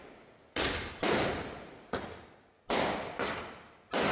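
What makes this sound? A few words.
fireworks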